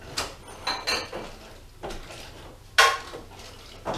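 Kitchen clatter: a few scattered knocks and clinks of utensils and dishes on the counter, the sharpest a ringing clink about three seconds in.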